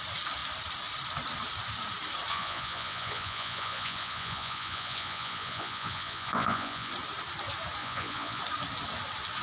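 Battered squid rings deep-frying in hot oil in a wok, a steady sizzle. A little under six and a half seconds in come two sharp clinks of the metal tongs against the wok as the pieces are turned.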